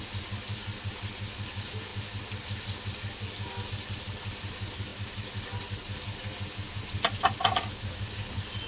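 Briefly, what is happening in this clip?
Onion-paste masala frying in oil in an aluminium wok over a low steady hum.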